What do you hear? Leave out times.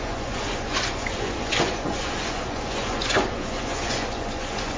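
Soft poğaça dough being kneaded by a gloved hand in a glass bowl.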